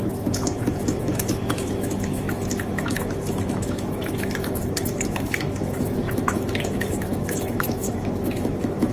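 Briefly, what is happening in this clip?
Olive oil poured in a thin stream from a bottle onto a pot of peeled garlic cloves: faint trickling with many small ticks and drips over a low steady hum.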